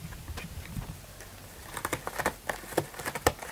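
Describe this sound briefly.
Cat scratching a corrugated cardboard scratcher with its front claws: quick rasping strokes in two main runs.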